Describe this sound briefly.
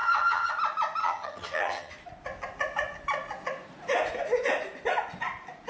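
People laughing in rapid, repeated ha-ha bursts, in several bouts with short breaks between them.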